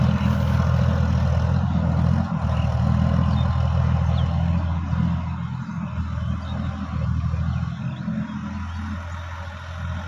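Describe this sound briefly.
Sonalika DI-50 RX tractor's diesel engine running steadily under load as it pulls a rotary tiller through the soil.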